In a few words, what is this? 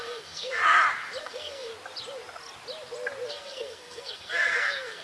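rook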